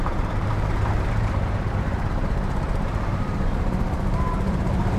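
Motor scooter's engine running steadily under way, a low even hum over road and traffic noise.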